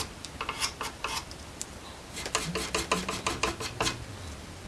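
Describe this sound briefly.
Putty knife scraping wood filler over screw holes in a pine bookcase side.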